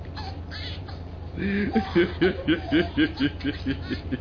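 A person laughing hard in quick, even pulses, about five a second, starting about one and a half seconds in and breaking off near the end.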